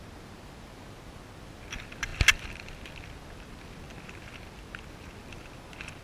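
A dog chewing a bone, with a quick cluster of sharp cracks about two seconds in and scattered smaller clicks of gnawing after.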